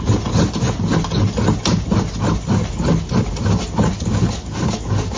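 The knob on a fish finder's gimbal mounting bracket is being unscrewed by hand, making a quick, even run of small clicks and rubs, about four a second.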